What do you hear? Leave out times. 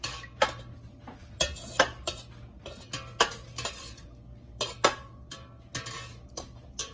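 Stainless steel slotted spoon clinking against the sides and bottom of a stainless steel stock pot as it stirs milk in up-and-down strokes.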